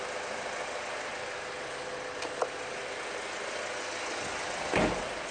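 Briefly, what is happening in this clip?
Doors and tailgate of a 2013 Kia Sportage being shut.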